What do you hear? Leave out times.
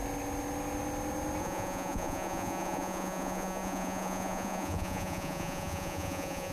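Steady electrical hum made of several tones with a thin high whine above them, drifting slightly in pitch, with a few faint clicks.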